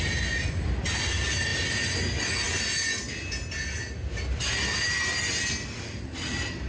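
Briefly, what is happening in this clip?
Freight cars rolling past on a curve: a steady rumble of wheels on rail, with high-pitched wheel squeal coming and going several times and some rattling.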